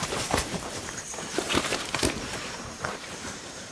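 Irregular footsteps and scuffing in loose arena sand around a horse, with a few sharp clicks and knocks at uneven intervals.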